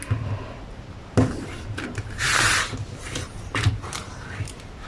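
A hand handling a flexible tape measure on a diamond painting canvas: a sharp tap about one and a half seconds in, a rustling swish of the hand sliding over the canvas a little later, then a few light taps.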